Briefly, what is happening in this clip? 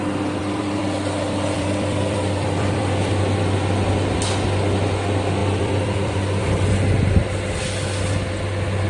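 Laser hair removal machine running, its cooling fans giving a steady hum with a few held tones.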